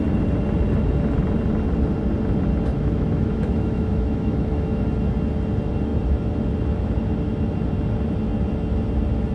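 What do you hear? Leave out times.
Jet airliner's engines at takeoff thrust heard from inside the passenger cabin, a steady loud hum with a high whine.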